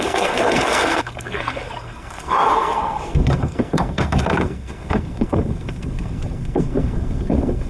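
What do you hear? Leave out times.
Hobie Outback kayak being paddled and pedalled through shallow marsh water: water sloshing and splashing around the hull in irregular swells, with scattered knocks and clunks from the paddle and hull.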